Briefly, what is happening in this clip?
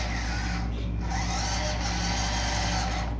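Electric drive motor and metal-geared 2-speed transmission of a 1/16 RC dump truck whining as it drives across concrete, the pitch rising and falling with the throttle.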